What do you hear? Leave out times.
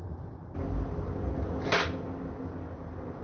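Kitchen knife cutting through firm fruit and knocking on a wooden cutting board.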